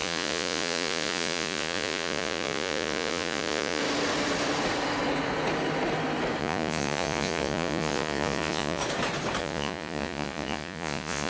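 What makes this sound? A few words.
train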